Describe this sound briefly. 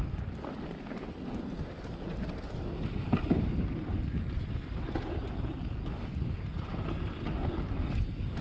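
Wind buffeting an action camera's microphone over the rumble and rattle of a mountain bike rolling fast down a dirt trail.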